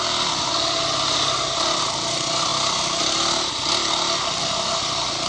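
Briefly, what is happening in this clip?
Dirt bike engine running continuously along a trail, its revs rising and falling with the throttle.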